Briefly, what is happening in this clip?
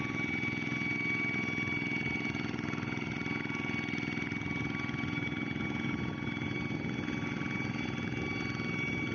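Single-cylinder diesel engine of a two-wheel hand tractor running steadily under load as its cage wheels work a flooded rice paddy, with a steady high whine over the engine hum.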